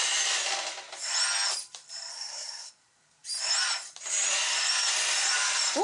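Electric drive motor and gearbox of a Kabolite K966 RC hydraulic wheel loader running hard in second gear: a loud, high-pitched whirring whine. It drops away about two seconds in, with only a faint high tone, goes quiet briefly, then starts up again about a second and a half later.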